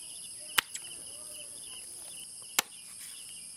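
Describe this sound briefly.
A large knife chopping raw chicken on a wooden tree-stump block.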